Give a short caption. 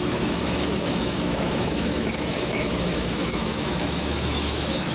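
Running water splashing into an ornamental fish pond: a steady, even hiss.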